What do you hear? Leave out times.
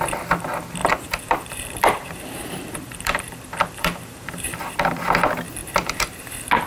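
Forster Original Case Trimmer in use on brass rifle cases.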